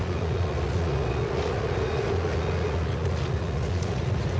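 A steady low engine drone, unchanging in level and pitch.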